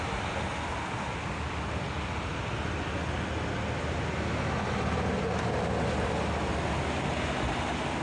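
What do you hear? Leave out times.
Road traffic passing at night: several cars going by one after another, each a swell of tyre noise and low engine rumble that rises and fades.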